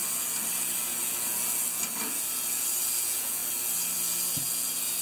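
Ultrasonic parts cleaner running a cleaning cycle: a steady buzzing hiss from the tank.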